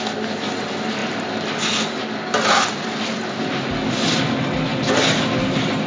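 Roasted coffee beans being scooped off a concrete floor with a metal tray and tipped into a woven plastic sack: several short swishes about a second apart over a steady hiss. A low hum joins about three and a half seconds in.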